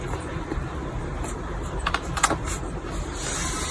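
Newborn puppies suckling at their mother: near silence with a brief cluster of faint clicks a little past halfway.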